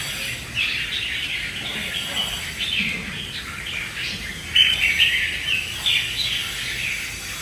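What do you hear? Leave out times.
Many caged red-whiskered bulbuls calling together, a continuous overlapping chorus of short, high chirps and whistled notes.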